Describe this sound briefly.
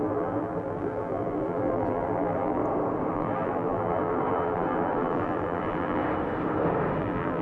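Thai Airways Boeing 747-400's four jet engines at high thrust on the takeoff roll.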